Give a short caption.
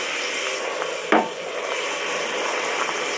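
Black pepper pork sausage patties sizzling as they fry, with a few sharp taps along the way.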